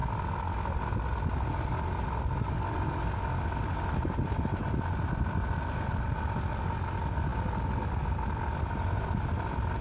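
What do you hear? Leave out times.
Small motorcycle engine running steadily while riding, with a steady whine over the engine noise.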